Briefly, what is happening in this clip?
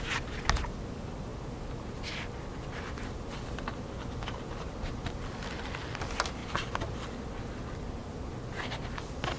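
Hand stitching through a leather knee patch and waxed cotton cloth: short, irregular scratchy rasps of the thread being drawn through, with a few light clicks of the needle.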